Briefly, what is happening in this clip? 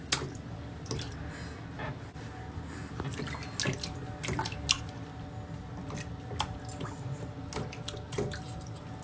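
Water dripping and splashing in a bathroom sink with a baby sitting in it: a scatter of sharp drips and small splashes over a steady low hum.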